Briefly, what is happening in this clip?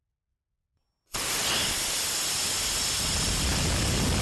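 Loud, steady roar on a TVC model rocket's onboard camera: the rocket motor firing and air rushing past in flight.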